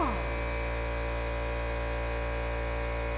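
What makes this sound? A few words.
air compressor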